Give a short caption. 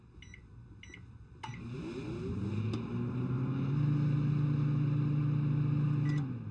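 Microwave oven heating a plate of chips and cheese: four short keypad beeps.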